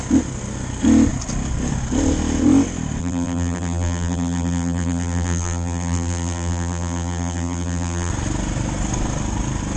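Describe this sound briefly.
Dirt bike engine running while being ridden along a rough forest trail.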